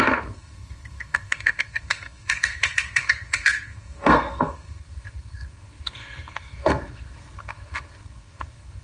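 Connecting rod, rod cap and bearing shells being handled and wiped on a workbench: a quick run of light clicks in the first half and a few sharper knocks, the loudest about halfway through.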